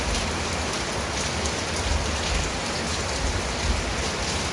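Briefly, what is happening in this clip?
Steady rain falling on a clay-tiled roof and garden leaves, a constant hiss sprinkled with the ticks of individual drops.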